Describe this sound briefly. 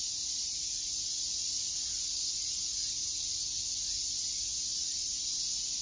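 A dense chorus of cicadas calling together, a steady high-pitched sizzling drone that never lets up.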